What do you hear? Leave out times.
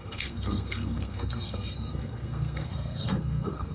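Close-miked eating sounds.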